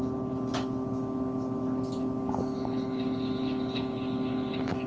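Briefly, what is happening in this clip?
A steady electric hum made of several held tones, with a few faint clicks.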